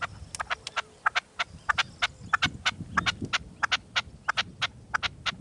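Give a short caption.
Red-legged partridge.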